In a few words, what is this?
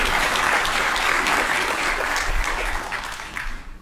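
audience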